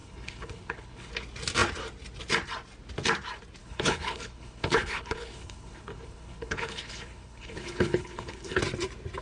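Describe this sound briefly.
Kitchen knife cutting an apple and kale leaves on a wooden cutting board, the pieces dropped into a clear jar: irregular sharp taps and clicks.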